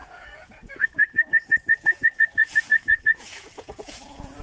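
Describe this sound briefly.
Free-range chickens clucking softly.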